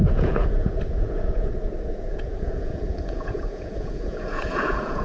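Muffled underwater rumble and sloshing of creek-pool water, heard through a submerged phone's microphone. It surges loudly twice near the start, then settles into a steadier low rumble.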